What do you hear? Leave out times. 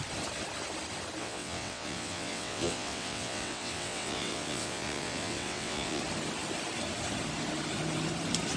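Steady rain falling over a paved courtyard.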